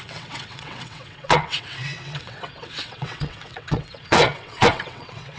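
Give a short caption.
Knife chopping on a thick wooden chopping block.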